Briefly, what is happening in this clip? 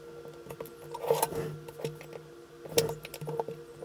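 Handling noise from working on a partly disassembled Hasselblad 2000FC camera body.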